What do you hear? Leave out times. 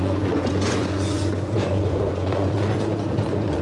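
Komatsu PC270LC hydraulic excavator's diesel engine running steadily as it demolishes a wood-frame house, with repeated cracks and crashes of splintering timber and falling debris as the bucket tears into the walls and roof.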